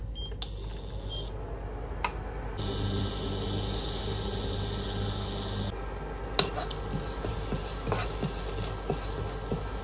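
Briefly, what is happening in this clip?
Slow, irregular knife strokes on a cutting board, about fifteen sharp knocks.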